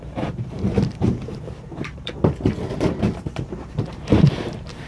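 Cardboard boxes being handled and unpacked by hand: irregular rustles, scrapes and knocks, the loudest about four and a half seconds in.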